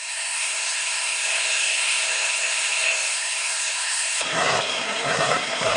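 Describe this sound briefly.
Scattered light metal clicks and knocks as the steel plate and clamps are handled on the mill table.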